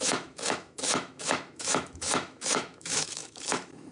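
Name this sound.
frying pan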